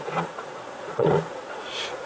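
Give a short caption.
A metal hive tool and hands prying at and lifting wooden frames in a wooden hive box: a few short knocks and scrapes of wood.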